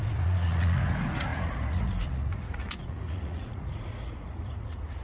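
A single sharp metallic clink about three seconds in, ringing on as one high, thin tone that fades over about a second and a half: a small steel part, such as one of the new wheel bearing bolts, struck against metal. A low steady hum sits underneath through the first half.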